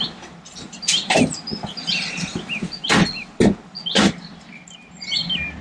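About five short, sharp clicks and knocks spread over the few seconds. Small birds chirp and tweet throughout in the background.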